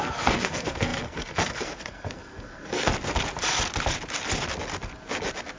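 Crunching of packed snow underfoot: dense, irregular crackling, loudest a little past halfway.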